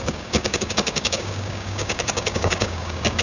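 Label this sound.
felting needle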